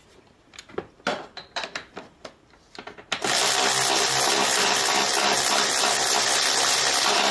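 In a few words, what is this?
shop tool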